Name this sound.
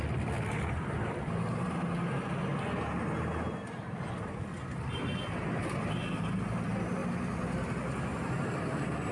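bus engine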